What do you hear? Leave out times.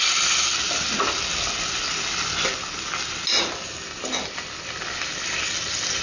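A small-fish and potato curry sizzling in a metal pot on the stove while a spoon stirs it, clicking against the pot now and then.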